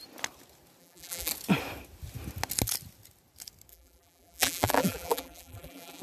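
Thin bamboo stems creaking, knocking and cracking, with dry leaves and branches rustling, as a man climbs through a bamboo clump. The louder cracks and knocks come about one and a half seconds in and again around four and a half seconds in.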